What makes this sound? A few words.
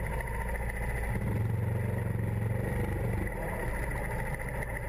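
go-kart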